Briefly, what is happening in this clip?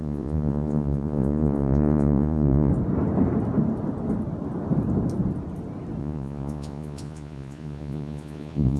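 Thunder from an approaching thunderstorm.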